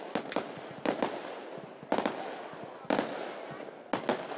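Fireworks going off: sharp bangs, often in quick pairs, about one to two a second.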